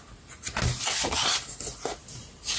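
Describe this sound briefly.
Pages of a large photobook being turned and handled: paper rustling and sliding, with short sharp taps at irregular moments throughout.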